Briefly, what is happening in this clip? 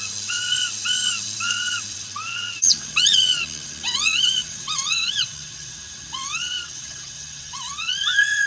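Baby macaque crying.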